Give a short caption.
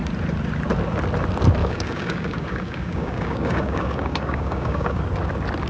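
Mountain bike rolling over loose gravel and broken stone chips: a steady low rumble with many small scattered crackles and clicks of stones under the tyres.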